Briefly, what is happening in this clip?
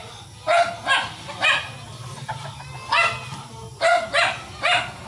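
A dog barking repeatedly in short runs of two or three barks.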